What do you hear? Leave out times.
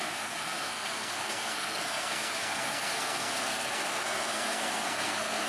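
New Holland T7.210 tractor and New Holland BB9060 large square baler running under load while baling grass.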